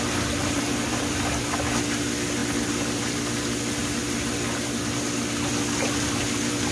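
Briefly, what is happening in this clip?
Swimming pool water running with a steady rush and a low, even hum beneath it.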